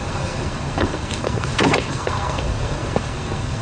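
Low, steady background rumble with a few soft clicks and knocks, about one second and two seconds in.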